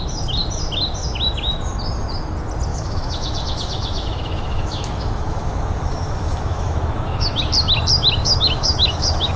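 Songbirds singing in leafless woodland: runs of short, quick, downward-slurred high notes, a rapid trill in the middle, and another run of quick notes near the end, over a steady low background rumble.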